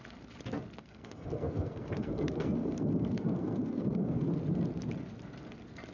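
Thunder rolling: a low rumble that builds about one and a half seconds in, holds for a couple of seconds and fades away. Scattered raindrop ticks sound throughout.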